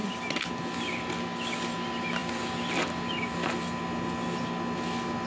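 Broom bristles scraping over the pavement in irregular strokes, brushing dry mortar onto a fresh patch of cold-patch blacktop, with a few sharp clicks of grit.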